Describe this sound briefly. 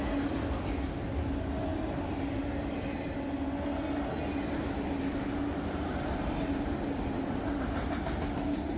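A long freight train of autorack cars rolling steadily past at close range: a loud, unbroken rumble of wheels on rail, with a steady hum underneath and an occasional clatter from the cars.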